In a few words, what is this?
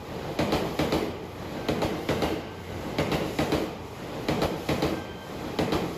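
train wheels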